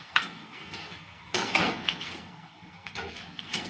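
Steel wire-mesh skimmer clinking and scraping against an aluminium kadai as it turns and lifts frying murukulu out of the hot oil: several sharp metal knocks, the loudest cluster about one and a half seconds in.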